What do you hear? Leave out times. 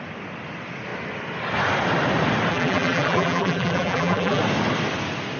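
Big shore-break waves crashing on the beach.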